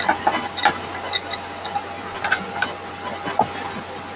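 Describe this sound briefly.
Scattered, irregular sharp clicks and taps, a dozen or so, over a faint steady hum.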